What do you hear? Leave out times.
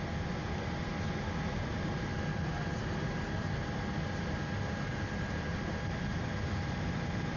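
Steady rumbling hum of airport gate machinery around a parked Boeing 787.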